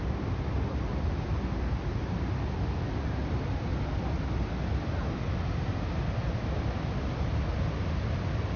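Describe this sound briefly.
Steady rushing of water from Niagara Falls and the churning rapids below, an even noise with no breaks.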